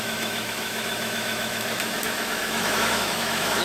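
Ford Ranger Wildtrak's engine running at low revs while the bogged ute is eased forward in mud onto recovery boards. The note picks up slightly near the end, and there are a couple of faint clicks midway.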